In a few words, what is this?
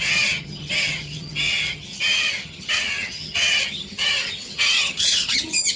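parakeet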